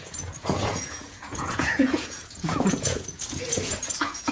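A dog vocalizing while play-wrestling: a string of about four short calls that bend up and down in pitch.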